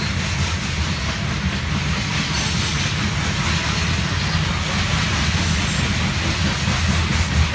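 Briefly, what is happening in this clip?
Covered hopper cars of a Norfolk Southern freight grain train rolling past on the rails.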